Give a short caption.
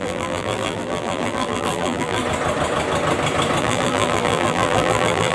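Tractor engine running with a rapid, even knocking beat, growing steadily louder.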